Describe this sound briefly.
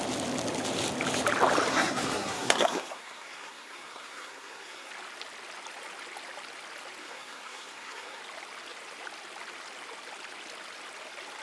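Creek water running with a low hum underneath.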